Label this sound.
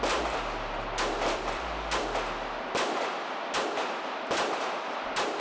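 pistol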